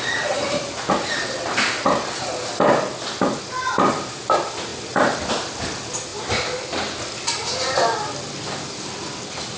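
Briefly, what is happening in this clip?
Wooden pestle pounding cooked bananas in a stainless steel pot.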